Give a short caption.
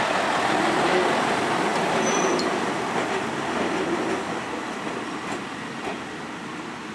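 Kanto Railway KiHa 0-series two-car diesel railcar passing at low speed.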